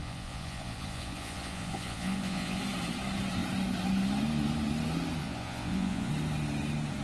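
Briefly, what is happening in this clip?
Maruti Gypsy 4x4 engine revving up and down as it wades through shallow river water.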